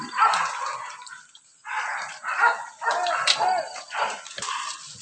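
Boar-hunting dogs barking and yelping in a series of short bursts, with a couple of quick high yelps about three seconds in.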